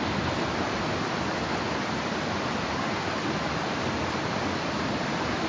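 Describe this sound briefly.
Steady rushing of a mountain stream in a valley gorge.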